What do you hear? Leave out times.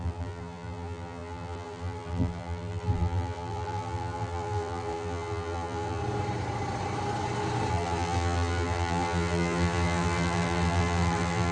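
1994 Mitsubishi Fuso Fighter's 6D17 inline-six diesel engine idling steadily.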